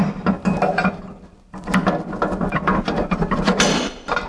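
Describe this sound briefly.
Steel lift arm of a two-post car lift being worked into its carriage while the arm pin is fed through the holes, with metal-on-metal rattling and scraping.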